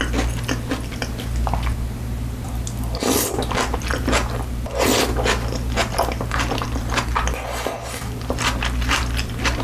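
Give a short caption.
Close-miked biting and chewing of a fried oyster's crisp batter.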